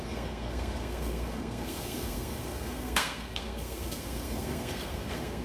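Water poured from a metal cup into a hot pan of seafood and flour, sizzling, then a utensil stirring it with a sharp clink against the pan about two and a half seconds in, over a steady low hum.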